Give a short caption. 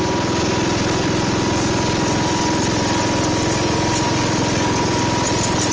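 Craftsman riding lawn mower engine running steadily as it is driven, loud and close, with a constant high whine over the engine.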